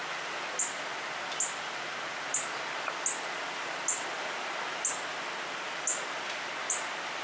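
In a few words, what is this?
northern cardinal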